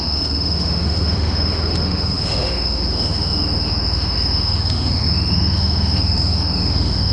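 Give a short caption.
Steady high-pitched insect trill running without a break.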